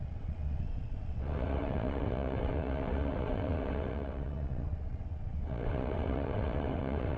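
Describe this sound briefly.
Wind rushing over the camera on an Opterra flying wing in flight, with a thin motor-and-propeller whine that wavers in pitch.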